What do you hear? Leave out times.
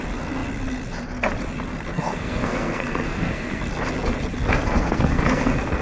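Banshee Scream downhill mountain bike ridden fast down a dry dirt trail: a steady noise of knobby tyres rolling over dirt, with frequent short knocks and rattles as the bike hits bumps and roots.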